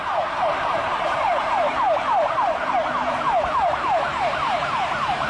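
Emergency siren sounding a fast yelp, its pitch sweeping about four times a second, going on without a break.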